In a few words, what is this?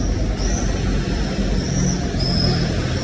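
bird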